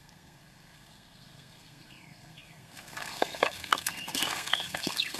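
Hands mixing masala-coated mutton in a bowl, wet squelching and clicking that starts about two and a half seconds in after a quiet opening. Birds chirp outdoors throughout.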